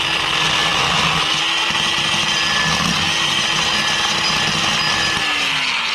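DeWalt electric drill running a reamer against the edge of a freshly drilled bolt hole in steel rail, deburring it: a steady motor whine over a hiss of metal being cut. The motor's pitch falls near the end as it slows.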